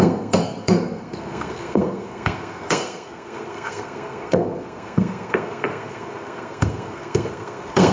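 Heavy meat cleaver chopping bone-in goat meat on a wooden log chopping block. There is a quick run of strikes at the start, then single chops spaced about a second apart, with the loudest near the end.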